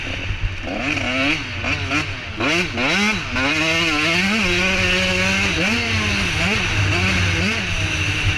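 85cc two-stroke motocross bike engine revving hard, its pitch climbing and dropping through throttle changes and gear shifts, holding steady for a couple of seconds mid-way, then dropping sharply and climbing again. Wind rush on the helmet-mounted microphone runs underneath.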